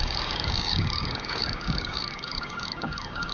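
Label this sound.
wind and surf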